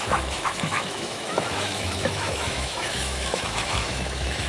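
Food frying in a hot pan: a steady soft sizzle, with a few faint light clicks and taps scattered through it.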